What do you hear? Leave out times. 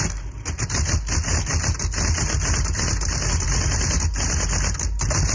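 Electric typewriter typing: a rapid, continuous run of key strikes with a steady low hum underneath.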